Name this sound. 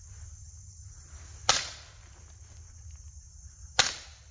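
rifle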